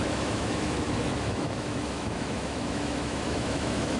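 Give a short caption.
Diesel bus engine running as the bus drives off ahead, a steady drone with a tone that slowly rises and falls over road noise.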